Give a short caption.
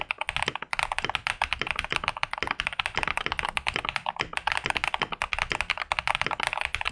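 Fast, continuous typing on a Thunderobot K104 mechanical keyboard with Feker Matcha switches, modded with lower case foam, two layers of tape mod and tuned, lubed stabilizers.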